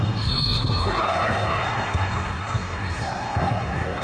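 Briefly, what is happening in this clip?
Basketball game on a hardwood gym court: the ball bouncing, with indistinct shouts and voices of players and spectators echoing in the large hall.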